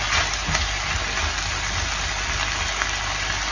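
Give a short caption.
Chicken, vegetables and noodles sizzling steadily in a hot wok as they are stir-fried, with a few faint clicks of the spatula against the pan.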